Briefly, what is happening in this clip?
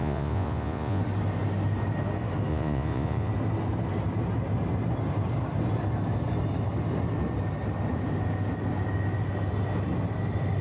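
MTR East Rail Line MLR electric train heard from inside a carriage while running, with a loud, steady rumble. A whine in the drive rises slowly in pitch as the train picks up speed.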